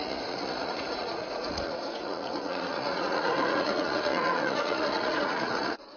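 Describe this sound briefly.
The 540 45T brushed electric motor and gear drivetrain of a 1/10-scale Axial SCX10 II RC crawler whining as it drives, the pitch wavering up and down with the throttle and the sound growing louder over time.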